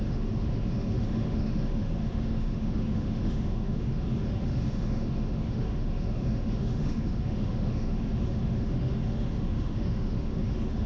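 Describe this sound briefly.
Steady engine and tyre noise of a vehicle driving along a highway.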